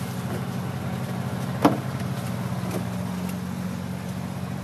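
An engine running steadily with a low hum, with one sharp knock about two seconds in.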